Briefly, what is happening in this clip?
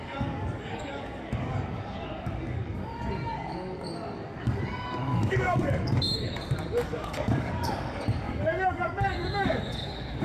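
A basketball being dribbled on a hardwood gym floor during play, with shouts from players and spectators in an echoing gym.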